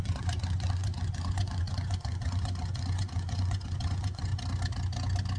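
1972 Oldsmobile 442 clone's engine idling, heard from behind at the dual exhaust tailpipes: a steady, deep exhaust note with a fine, rapid pulse.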